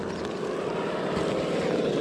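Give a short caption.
Electric motor and gear whine of RC scale rock crawlers driving, the pitch wavering with throttle.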